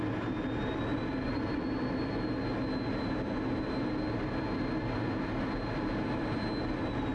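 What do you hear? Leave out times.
Steady noise of an F-16's jet engine and rushing air heard inside the cockpit, with a high whine that wavers up and down in pitch.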